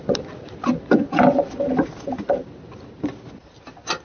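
Hands handling rubber hoses and plastic fittings in an engine bay: scattered clicks, taps and rubbing, busiest in the first two and a half seconds, then a few lone clicks.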